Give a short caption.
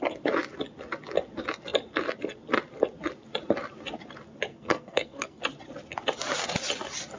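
Close-miked biting and chewing of a crisp breaded fried chicken strip: a steady run of sharp crunches and wet mouth clicks.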